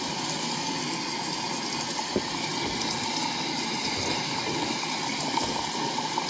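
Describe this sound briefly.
Steady rushing noise, like running water, with a few light knocks as the cardboard model boxes are handled.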